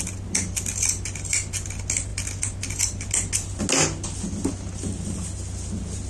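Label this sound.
sewing machine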